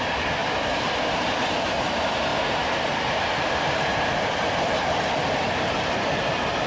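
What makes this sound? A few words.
freight train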